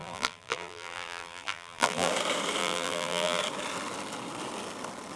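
Skateboard sounds: a few sharp clacks of the board, then a loud smack about two seconds in, followed by a few seconds of steady rough noise of the board's wheels and trucks on the ground.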